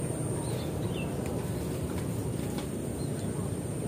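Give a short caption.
Outdoor ambience.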